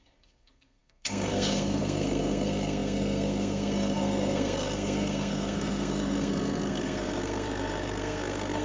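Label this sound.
espresso machine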